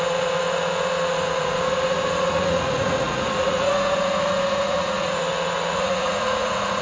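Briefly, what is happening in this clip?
Small drone's electric motors and propellers whining steadily in flight. The pitch wavers and dips briefly a few times.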